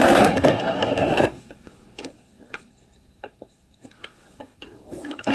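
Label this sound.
sewing machine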